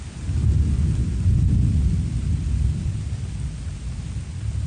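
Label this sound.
thunderstorm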